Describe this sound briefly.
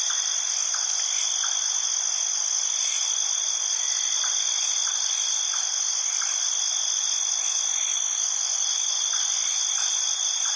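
Steady chorus of crickets and other insects: a shrill, unbroken high trilling.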